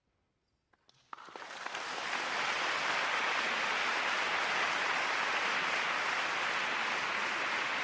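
Brief near silence, then a few scattered claps about half a second in that swell quickly into steady audience applause.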